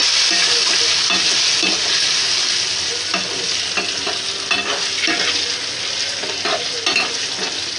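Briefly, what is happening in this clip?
Peeled boiled eggs going into hot fried masala in a kadhai set off a loud sizzle that slowly dies down, while a spatula scrapes and knocks against the pan.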